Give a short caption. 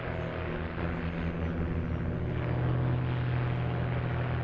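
Piston engines and propellers of small aerobatic biplanes (a Pitts S-1 Special, an Ultimate 10-300 and a Christen Eagle II) droning in flight.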